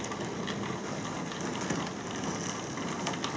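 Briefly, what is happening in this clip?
Model railway train running round the track: a faint steady whirr with many small irregular clicks from the wheels running over the track, as the circuit is tested with power on.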